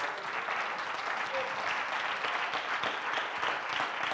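Congregation applauding: steady, dense clapping from many hands, with some voices mixed in.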